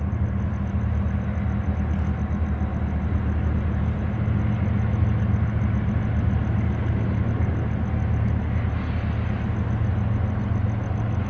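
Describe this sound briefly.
A CSX freight train rolls past close by.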